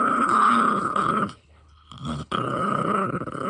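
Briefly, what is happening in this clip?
Shiba Inu growling with a bone in her mouth: two long, drawn-out whiny growls with a short one between them, a guarding protest at being disturbed while she has her bone.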